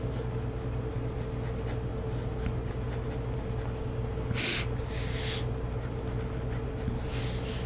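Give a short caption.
Coloured pencil sketching on paper: light, intermittent scratchy strokes.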